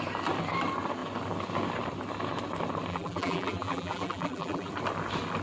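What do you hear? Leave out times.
Ramen broth bubbling at a rolling boil in a thin aluminium Korean ramyeon pot, with a metal spoon knocking against the pot a few times as broth is ladled over the egg.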